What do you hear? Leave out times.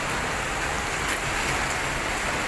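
Floodwater rushing past in a fast torrent: a steady, even wash of water noise.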